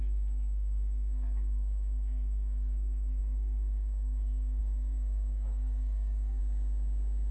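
Loud, steady low hum with a fainter steady higher tone above it, unchanging throughout, with faint voices and street sounds underneath.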